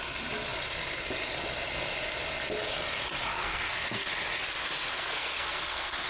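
Raw chicken pieces sizzling as they are sautéed in oil with garlic and onion, stirred with a stainless steel ladle that scrapes and knocks against the pot a few times.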